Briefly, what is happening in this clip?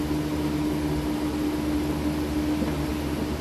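A steady mechanical hum with a clear low tone, unchanging throughout.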